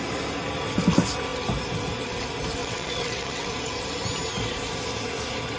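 Water spraying steadily from a hand-held shower head, rinsing a kitten in a plastic basin, with a couple of short knocks about half a second in.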